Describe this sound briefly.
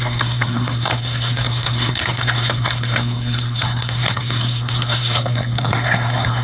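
Paper and cardboard rustling and crinkling in scattered short clicks as printed sheets are handled and pulled out of a shipping box, over a steady low hum.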